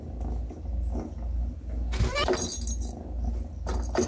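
A kitten batting small plastic cat toy balls about in a litter tray: faint scattered clicks and one short rattle a little past two seconds in, over a steady low hum.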